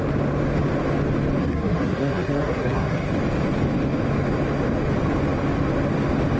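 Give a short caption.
Honda CBR600RR inline-four engine holding a steady, relaxed cruise.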